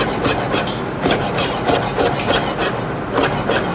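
Chef's knife slicing a sheet of rolled flour dough into thin strips on a plastic cutting board: quick, even strokes about six a second, with two brief pauses.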